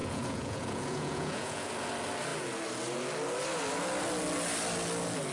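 Gasser drag car's engine at full throttle as it launches off the line and accelerates down the strip, its pitch climbing and dipping as it pulls away.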